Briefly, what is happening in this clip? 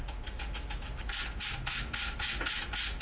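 Hand ratchet clicking as it turns a cam seal installation tool on a Mazda 1.8L engine, pressing the camshaft oil seal home. A few faint clicks come first.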